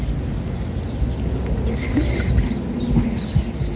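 Birds chirping faintly over a low, steady outdoor rumble.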